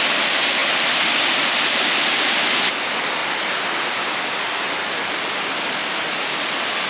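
Waterfall pouring into a gorge pool: a steady rushing of water. About two and a half seconds in it drops slightly in level and loses its highest hiss.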